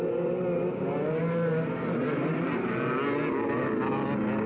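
A pack of children's quad bikes accelerating away from the start line together, several small engines revving at once.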